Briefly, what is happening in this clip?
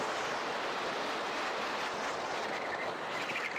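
Racing go-kart engine running hard at race speed, its pitch gliding up and down, under a dense rushing noise.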